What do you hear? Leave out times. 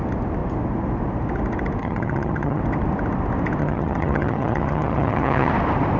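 Outdoor background noise.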